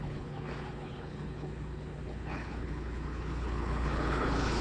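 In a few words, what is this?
motorcycle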